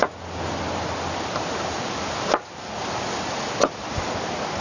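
WCSK prototype knife slicing baby red potatoes on a wooden board: four sharp knocks, irregularly spaced, as the blade cuts through and strikes the board.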